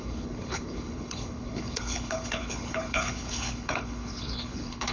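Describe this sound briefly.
Wooden spoon stirring a thick sauce in a stainless steel saucepan, knocking and scraping against the pot in irregular clicks, some of them with a short metallic ring.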